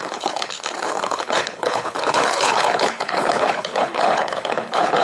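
Scissors cutting through a stiff clear plastic clamshell toy package, the plastic crinkling and crackling in irregular snips; the plastic is hard to cut.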